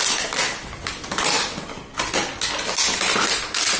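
Headphone packaging being torn and pulled open by hand: a quick, irregular series of sharp crackling rustles of plastic wrap and cardboard.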